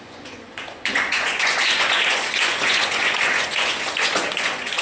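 A crowd of people clapping, starting suddenly about a second in and going on steadily.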